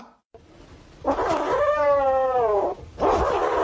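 A domestic cat yowling: one long drawn-out call that falls in pitch at its end, then a second, harsher call near the end.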